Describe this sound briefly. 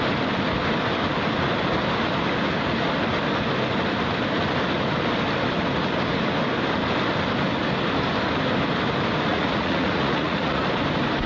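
River whitewater rapids rushing steadily, a constant churning of water with no letup.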